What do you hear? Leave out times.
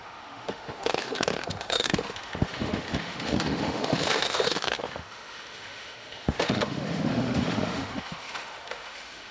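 Bagless upright vacuum cleaner running while it sucks up confetti and small debris, with irregular crackling and rattling as the bits are drawn in. The noise swells and drops in uneven bursts as the vacuum is pushed over the pieces.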